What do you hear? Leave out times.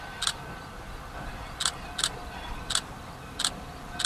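Distant freight train rolling onto a railroad bridge: a steady low rumble with sharp, irregular clicks from the wheels crossing rail joints.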